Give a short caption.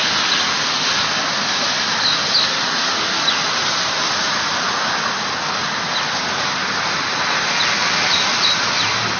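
Steady outdoor background noise with small birds chirping again and again in short high calls, often in pairs.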